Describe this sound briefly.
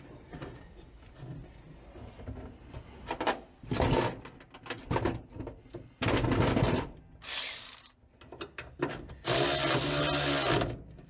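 Cordless electric ratchet running a nut down on a bolt in four short bursts.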